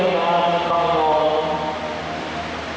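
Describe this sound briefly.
A man's voice chanting a sung part of the Mass into a microphone, in drawn-out sung phrases.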